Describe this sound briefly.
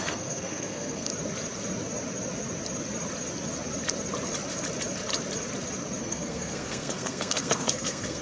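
Shallow stream water rushing steadily.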